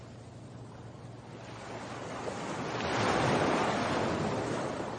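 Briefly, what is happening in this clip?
Ocean surf washing onto a sandy beach, each wave swelling up and falling away again.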